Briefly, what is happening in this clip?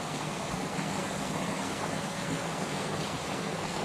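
Two pumps filling a flood-testing tank through hoses.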